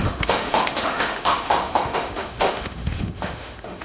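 A large sheet of flip-chart paper rustling and crackling in irregular bursts as it is handed over and folded.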